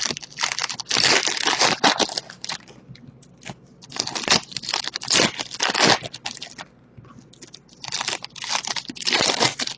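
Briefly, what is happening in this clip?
Foil wrappers of 2019 Bowman Chrome baseball card packs being torn open and crinkled by hand, one pack after another.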